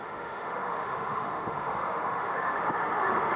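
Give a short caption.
Twin jet engines of a Nepal Airlines Airbus A320 on final approach with gear down.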